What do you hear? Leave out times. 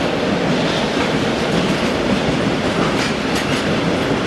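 Electric-hauled container freight trains rolling past at speed.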